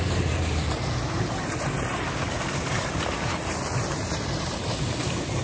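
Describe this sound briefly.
Steady rush and splash of a fountain jet falling back into a pond.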